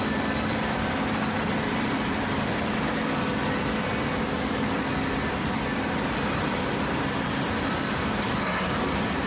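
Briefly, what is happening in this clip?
Steady hum of a horizontal hydraulic baler's electric motor and hydraulic pump running.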